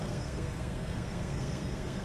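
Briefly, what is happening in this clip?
Steady low hum and hiss of a large hall's room noise, with a few faint high whines, in a pause with no speech.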